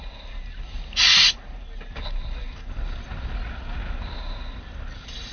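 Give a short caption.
Scuba gear letting out short hisses of compressed air as it is set up and checked.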